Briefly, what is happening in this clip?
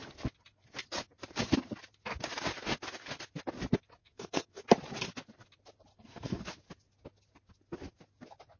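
Cardboard shipping boxes being opened and unpacked by hand: cardboard flaps, packing tape and wrapped items rustle, crackle and knock in irregular bursts.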